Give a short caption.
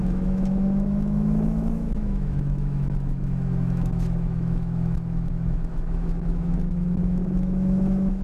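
Supercharged BMW M3's engine heard from inside the cabin, running steadily under way.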